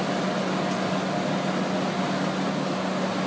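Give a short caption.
Gruendler industrial paper shredder and its infeed conveyor running: a loud, even machine drone with a constant hum.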